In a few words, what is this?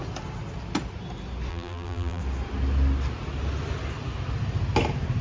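scooter seat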